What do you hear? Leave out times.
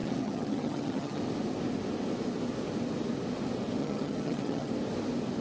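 Piper Turbo Arrow in flight, its turbocharged six-cylinder Continental engine and propeller heard from inside the cabin as a loud, steady drone with no change in pitch.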